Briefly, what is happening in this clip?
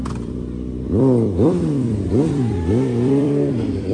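Sport bike engine revved over and over, its pitch rising and falling in quick blips and longer pulls.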